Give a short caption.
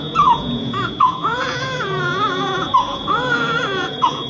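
Newborn baby crying in a string of wails, each one rising and falling in pitch.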